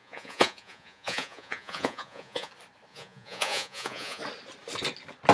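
White cardboard box being pried open and unfolded by hand: flaps and folded inserts scraping, creasing and snapping in a run of irregular clicks and rustles, with a sharp snap about half a second in and another near the end.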